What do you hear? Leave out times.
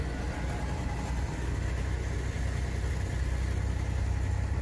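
Scania truck's diesel engine running at road speed, a steady low drone with road noise. The engine note changes.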